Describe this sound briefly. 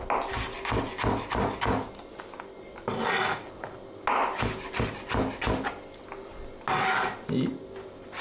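Large chef's knife slicing a carrot into thin julienne sticks on a plastic cutting board.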